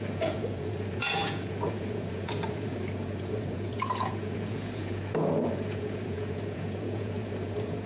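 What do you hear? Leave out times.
Glass jars and bottles clinking and knocking on the door shelves of an open fridge as food is taken out and put back.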